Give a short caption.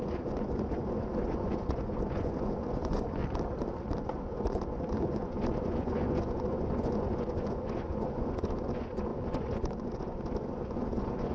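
Wind rushing and buffeting over the microphone of an action camera on a racing bicycle at speed, crackling throughout, over a steady rolling hum.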